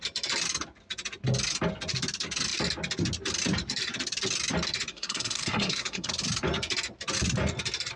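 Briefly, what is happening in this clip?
Hand-operated chain lever hoists (come-alongs) being ratcheted, their pawls clicking over and over and their load chains rattling as they drag a heavy alternator along steel rails. The clicking is irregular and keeps up the whole time.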